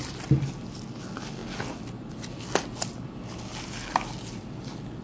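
Hand squeezing and poking bubbly, jiggly slime: wet squishes with sharp pops and crackles as air pockets in the slime burst, the loudest two in the first second and a few smaller ones about three and four seconds in.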